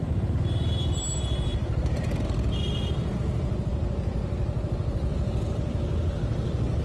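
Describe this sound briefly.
Busy road traffic with vehicle horns honking several times over a loud continuous rumble.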